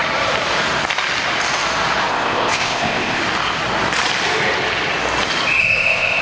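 Ice hockey play: skates scraping on the ice under a steady rink noise, with a few sharp clacks of sticks or puck. Near the end a referee's whistle blows one steady high blast, stopping play.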